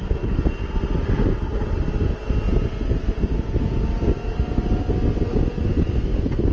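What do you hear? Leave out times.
Onboard sound of a Mazda MX-5 race car's four-cylinder engine at racing speed. The pitch climbs and falls repeatedly as the car accelerates, shifts and brakes.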